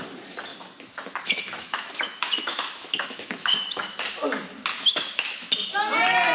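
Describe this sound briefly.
Table tennis rallies: the ball clicking quickly back and forth off the rackets and the table.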